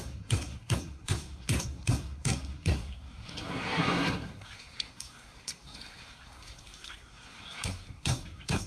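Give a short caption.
Machete blade chopping into an alligator gar's armoured scales along its back.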